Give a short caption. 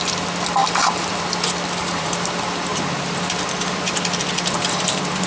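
Eating sounds: wooden chopsticks and a spoon clicking and scraping against a ceramic bowl and plate, with faint chewing, over a low steady hum.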